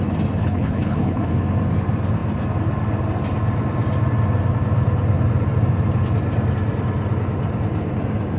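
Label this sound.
truck engine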